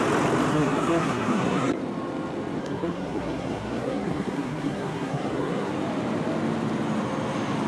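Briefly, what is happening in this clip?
Farm tractors' diesel engines running as they drive past one after another, with tyre hiss on a wet road.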